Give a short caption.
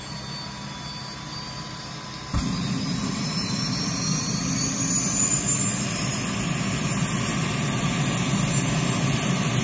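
Medical plane's engines running on the ground, with a high whine that rises slowly in pitch.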